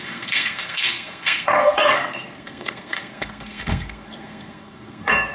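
A glass tonic-water bottle, a tall ribbed drinking glass and a boxed gin bottle being handled and set down on a kitchen countertop: a series of irregular knocks and clinks, some with a short glassy ring.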